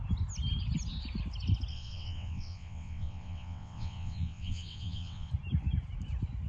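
Wild songbirds singing short, high trills twice, over a low, irregular rumbling.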